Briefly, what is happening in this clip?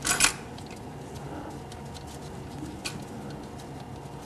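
Light metallic clicks and clinks of steel fuel injector hard lines and their nuts being handled and threaded on by hand.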